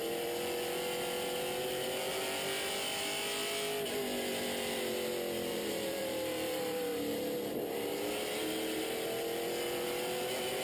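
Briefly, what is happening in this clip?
Limited Late Model race car's V8 engine heard from inside the cockpit at racing speed.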